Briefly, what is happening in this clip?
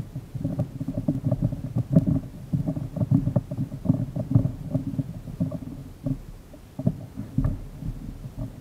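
Screwdriver bit held in a pocket multi-tool turning a pistol-grip screw.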